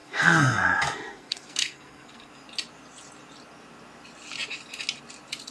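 A man's short, low grunt falling in pitch about half a second in, then scattered light clicks and rustling of small items being handled and searched through.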